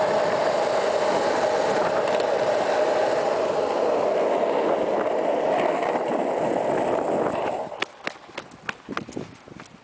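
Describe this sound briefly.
Z-Flex skateboard's wheels rolling fast down an asphalt road: a steady rolling roar that holds for most of the run.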